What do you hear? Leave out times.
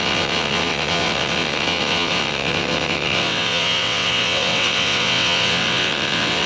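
Pocket bike's small engine running steadily as it rides along.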